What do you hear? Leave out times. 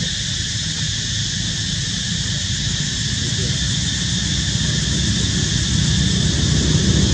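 Steady, shrill chorus of insects in several high pitch bands.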